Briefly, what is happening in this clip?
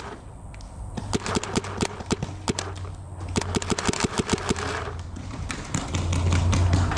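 Paintball markers firing.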